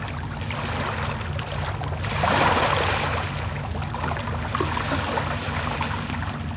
Petite jetée derrière l'hôtel Ibis. Ressac de la mer de part et d'autre de la jetée, et drone oscillant et grave d'un chalutier lointain.
Roscoff, France, 5 July, 08:20